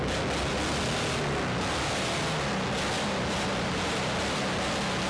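Exhaust of a classic Holden sedan with its engine revved, heard at close range from the tailpipe. It is loud enough to overload the recording into distortion.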